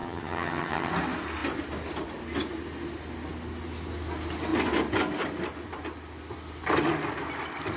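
Hyundai crawler excavator's diesel engine running steadily, with several bursts of rock clatter and scraping as the bucket works through a pile of crushed stone.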